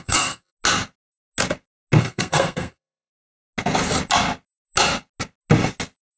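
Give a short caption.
Plastic housings of opened BN-1-003 signal lanterns handled and set down on a table: an irregular string of clicks and knocks, some in quick clusters, with short gaps of silence between.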